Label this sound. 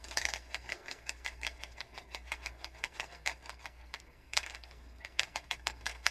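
spray bottle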